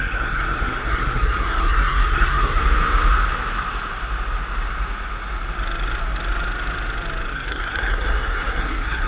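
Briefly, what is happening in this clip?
Go-kart engine running hard through laps of a track, its pitch climbing on the straights and dropping each time the driver lifts for a corner, over a heavy steady low rumble of wind and vibration on the onboard camera.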